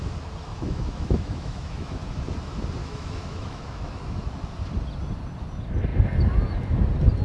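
Wind rumbling on the microphone, growing gustier in the last couple of seconds, with a pickup truck driving across the railroad grade crossing.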